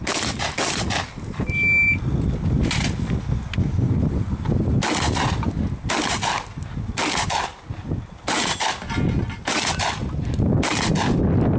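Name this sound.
shotgun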